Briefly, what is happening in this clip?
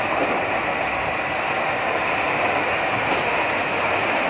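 Large fire at a plastic factory burning, a steady roar and crackle with three sharp cracks.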